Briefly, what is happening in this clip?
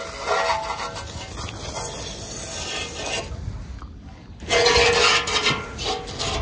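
A garden hose spray nozzle jets water onto a paint-stripped steel motorcycle fuel tank, rinsing off the stripper with a steady hiss.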